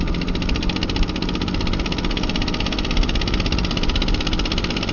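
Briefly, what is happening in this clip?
Single-cylinder diesel engines of two-wheel walking tractors running steadily as they pull trailers loaded with rice sacks across a harvested paddy.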